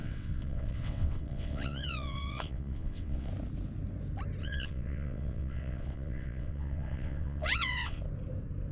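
A black cat meows three times in short, high, kitten-like calls, each rising then falling in pitch, about one and a half seconds in, near the middle and near the end, while it purrs continuously as it is stroked.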